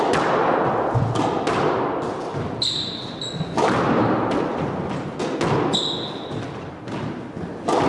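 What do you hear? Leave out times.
Squash rally.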